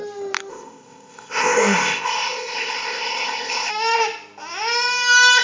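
A young child crying in two long, drawn-out wails. The first starts about one and a half seconds in, and the second rises and grows louder near the end.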